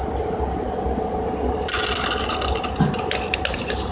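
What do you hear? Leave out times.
Popcorn kernels and oil tipped into a hot steel pan.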